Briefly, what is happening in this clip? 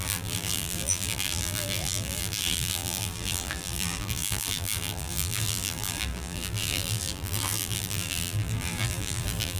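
Clear plastic protective film crinkling as it is peeled off a small plastic desk robot, mixed with clicks and rustles of fingers handling the robot's shell and base.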